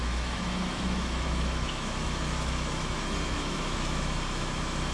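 Small four-stroke outboard engine (an 8 hp fitted with a 9.9 hp carburetor) idling steadily in a test tank just after starting, warming up.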